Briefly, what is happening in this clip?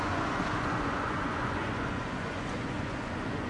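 Road traffic at a city intersection.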